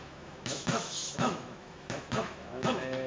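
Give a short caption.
Boxing gloves smacking curved Thai pads held by a trainer.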